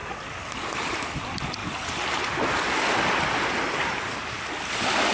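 Small waves washing onto a sandy beach, the surf noise swelling and easing, then rising again near the end.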